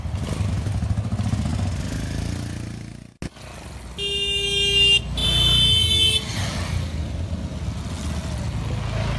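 Motorcycle engines running close by, then two horn blasts about a second long each, back to back about four seconds in, the second at a slightly higher pitch.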